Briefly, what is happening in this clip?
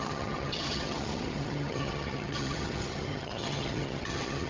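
Badminton racket striking shuttlecocks overhead again and again.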